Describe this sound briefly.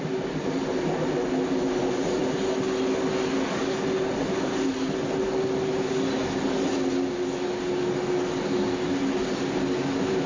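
Steady running noise of a train of carriages hauled by NSW C38 class steam locomotive 3801, heard from an open carriage window.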